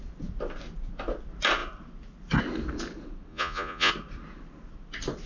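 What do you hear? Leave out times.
Scattered sharp clicks and metallic taps of hand tools and parts being worked at a bicycle's hydraulic disc brake caliper, a few of them ringing briefly.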